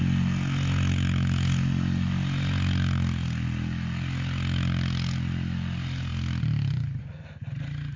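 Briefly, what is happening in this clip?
ATV engine running hard as the quad spins donuts on snow.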